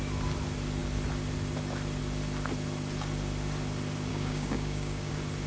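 Steady low hum and hiss of an old camcorder recording, with a few faint scattered ticks.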